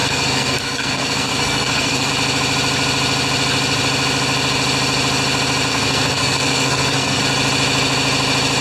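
A machine running steadily, a constant hum and whir with no change in speed.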